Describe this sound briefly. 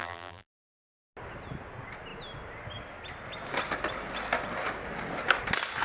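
Skateboard tricks on a low flatbar: wheels rolling, with sharp clacks of the board popping, hitting the rail and landing.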